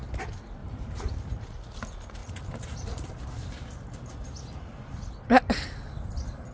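A dog gives one short, loud bark about five seconds in, with a smaller yelp right after. Underneath is a steady low rumble of wind on the microphone.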